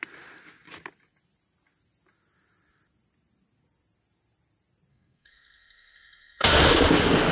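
A single shot from a .58 calibre 1853 Enfield replica black powder percussion rifle, about six and a half seconds in: a sudden loud boom with a long tail that fades over the next few seconds.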